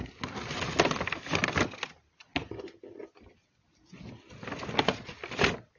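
Brown kraft-paper gift bag rustling and crinkling as it is handled. There is a longer spell at the start and a shorter one about four and a half seconds in.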